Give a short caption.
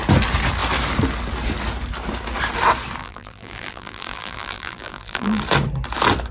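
Clear plastic wrapping and packing tape crinkling and tearing as they are cut open with a knife.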